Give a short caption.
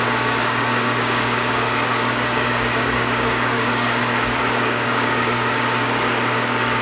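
Metal lathe running at a steady speed, a constant hum with several steady tones, as it cuts a plastic slide wheel.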